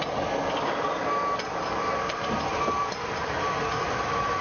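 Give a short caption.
Standing steam locomotive giving off a steady hiss of escaping steam.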